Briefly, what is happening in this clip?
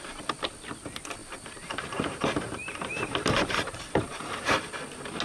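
Handling noise of a plastic RV tail light assembly worked against the wall while its wires are fed through into the body: scattered clicks, knocks and rubbing. Short high chirps recur in the background.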